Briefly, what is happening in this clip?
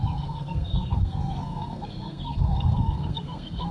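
Outdoor nature ambience.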